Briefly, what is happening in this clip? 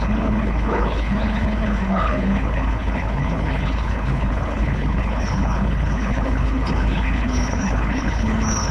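Steady low rumble of an idling vehicle engine.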